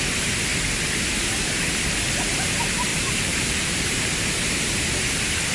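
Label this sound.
waterfall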